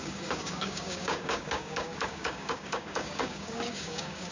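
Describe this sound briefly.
Heavy Chinese cleaver chopping crispy-skinned roast pork on a thick wooden chopping block. A few single chops come first.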